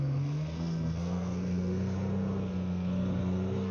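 Toyota Land Cruiser 80 series engine revving hard under load as the 4x4 pulls through a muddy track; its pitch climbs about a second in and then holds high and steady.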